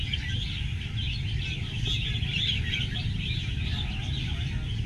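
A chorus of many red-whiskered bulbuls singing and chirping at once: dense, overlapping short phrases with no break. A steady low rumble runs underneath.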